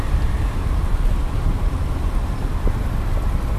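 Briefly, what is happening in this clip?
Car driving slowly, heard from inside: a steady low rumble of road and wind noise on the microphone.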